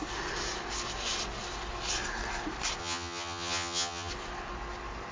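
Baseball trading cards being thumbed through by hand, one sliding over the next, giving a run of soft rubs and flicks about two or three a second.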